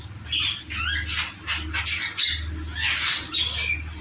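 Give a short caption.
Crickets chirping in a steady high trill, with scattered sharp clicks and brief high chirps over it.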